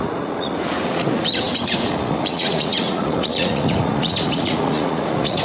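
Common kingfisher giving a rapid series of high, thin calls, each sweeping downward, in quick runs of two or three from about one and a half seconds in. A steady background rush lies underneath.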